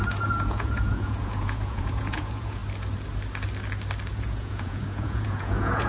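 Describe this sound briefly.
A mini lop rabbit chewing and licking soft banana.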